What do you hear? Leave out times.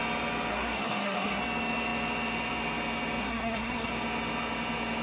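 A 2007 Clausing CV1640CNCF CNC turning center running a sample program, giving a steady mechanical whine made of several fixed pitches.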